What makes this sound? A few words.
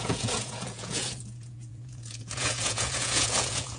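plastic packaging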